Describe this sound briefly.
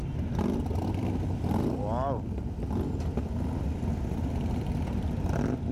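Motorcycle engines and exhausts of a group of bikes riding on the road, a steady low engine noise with voices over it.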